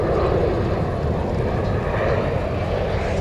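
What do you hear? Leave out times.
Aircraft engine noise overhead.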